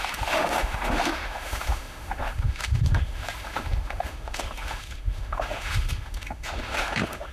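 Bare feet wading through shallow muddy water: irregular splashing, sloshing steps, with a louder splash about three seconds in and another near the end.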